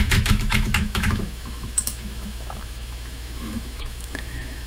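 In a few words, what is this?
computer keyboard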